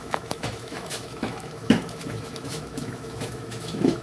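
Menudo stew in tomato sauce bubbling in a pan on a gas stove, with scattered soft pops and clicks. The sharpest comes about two seconds in.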